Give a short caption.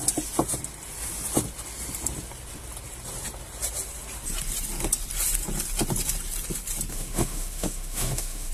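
Footsteps shuffling and crunching over dry leaves and loose stones.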